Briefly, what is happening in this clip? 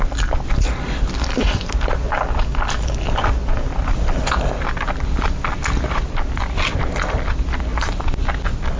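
Chewing and biting of spicy chicken fried rice and gravy-coated chicken, eaten by hand. Many short mouth clicks follow one another.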